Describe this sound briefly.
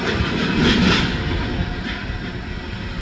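Freight train's high-sided trash cars rolling past close by, steel wheels clacking rhythmically over the rail joints.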